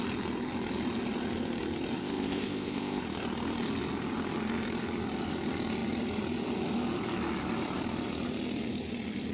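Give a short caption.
Several quarter midget race cars' small single-cylinder engines running together as the cars circle a dirt oval, a steady, loud buzzing drone that never lets up.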